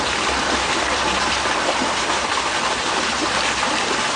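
Water running steadily with an even rushing sound.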